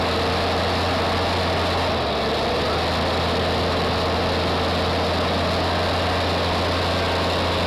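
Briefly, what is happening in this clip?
Heavy truck's diesel engine running hard and steady, very loud, as its rear dual wheels spin in deep mud: the truck is bogged down without traction.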